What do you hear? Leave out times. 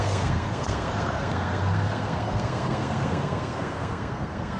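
Steady road traffic noise, a car swelling past early on.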